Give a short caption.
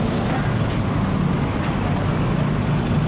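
Diesel engines of heavy cargo trucks running as they roll slowly past close by, a steady low engine drone.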